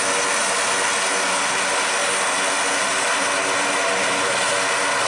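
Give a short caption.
Four turboprop engines of a US Marine Corps Lockheed C-130 Hercules taxiing past: a loud, steady propeller drone with a whining tone.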